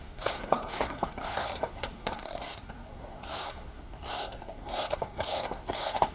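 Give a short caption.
Hand ratchet wrench clicking in short runs of rapid strokes, with brief pauses, as the front bolts of an aluminium skid plate are tightened.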